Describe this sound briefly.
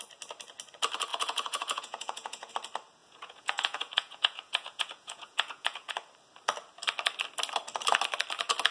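Typing on a 1988 Cherry G80-1000 keyboard fitted with clicky, tactile Cherry MX Blue switches.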